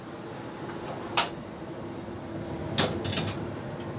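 A metal wok is set onto a gas stove's grate and the burner is lit. There is a sharp knock about one and a half seconds in, then a short cluster of clicks around three seconds, over a steady hum.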